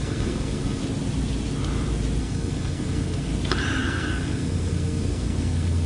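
Steady low background rumble of room noise, with two soft, brief rustles about one and a half and three and a half seconds in as fingers twist and wrap rabbit-foot dubbing onto the tying thread.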